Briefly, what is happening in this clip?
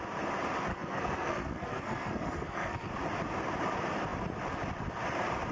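A tornado's winds making a loud, steady rushing noise with no let-up.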